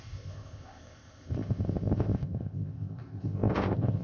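Indistinct voices of people nearby over a low, uneven rumble, with a short rushing noise just before the end.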